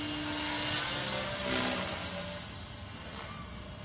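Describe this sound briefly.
Radio-controlled model helicopter flying overhead. Its rotor and motor sound is steady with a high whine, swelling and fading as it passes back and forth.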